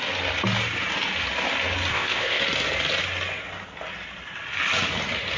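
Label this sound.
toy car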